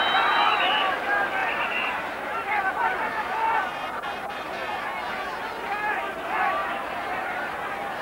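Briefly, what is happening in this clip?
Stadium crowd at a Gaelic football match, many voices shouting at once.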